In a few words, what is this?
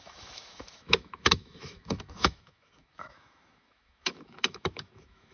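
rooftop tent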